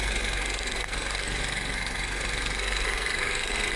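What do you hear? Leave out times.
Go-kart engine running hard on track, heard from on board, its pitch rising and falling as the kart speeds up out of corners and slows into them. A few sharp knocks now and then.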